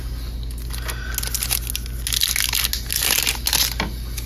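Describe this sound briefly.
Pokémon trading card booster pack's foil wrapper crinkling as it is handled and torn open.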